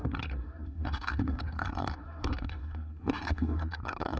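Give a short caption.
Single racing scull being rowed hard: water rushing along the hull, with frequent sharp knocks and clicks from the oars and rigging, over a steady low rumble.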